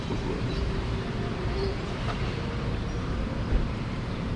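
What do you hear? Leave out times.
Steady rumble of passing street traffic.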